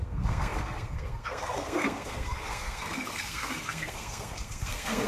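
Well water splashing and churning as a bather grabs the hanging pump pipes and pulls himself up out of the water.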